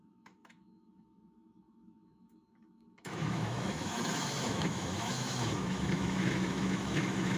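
Countertop blender switched on about three seconds in, its motor running steadily at full speed as it purées chopped tomatoes, onions and peppers.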